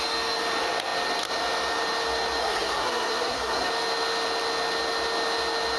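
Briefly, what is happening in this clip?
Hoover Platinum Collection cyclonic bagless upright vacuum cleaner running: a steady motor hum with a rush of air.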